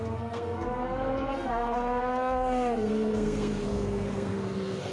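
Loud sport motorcycle engine accelerating hard, its note climbing and dropping sharply at two upshifts, about one and a half and three seconds in, then easing slowly lower.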